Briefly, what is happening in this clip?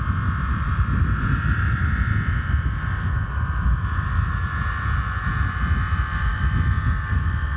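Homemade aeolian harp, fishing-line strings on a plastic water pipe, sounding in the wind as a cluster of steady, overlapping high tones that waver slightly. Wind rumbles on the microphone throughout.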